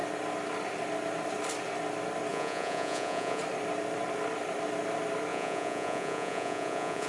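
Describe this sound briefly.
Precision Matthews PM-935TV milling machine running steadily with its spindle turning free between cuts, a steady hum of several even tones, with a couple of faint clicks as the knee is cranked up a few thousandths.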